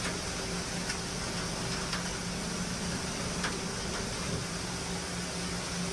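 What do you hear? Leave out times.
Mazak Variaxis i-700 five-axis machining centre drilling a 32 mm hole at 1,400 rpm: a steady hiss over a steady low hum.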